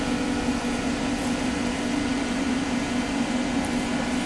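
Steady mechanical hum of a running machine, with an even low tone underneath.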